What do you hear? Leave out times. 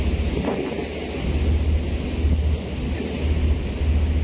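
Wind buffeting the microphone on a moving boat, a heavy low rumble that comes and goes, over a steady wash of water and boat noise.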